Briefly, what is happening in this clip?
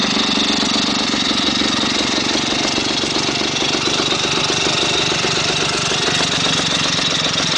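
Griffon 125 motorcycle's single-cylinder engine idling steadily with a rapid, even firing beat.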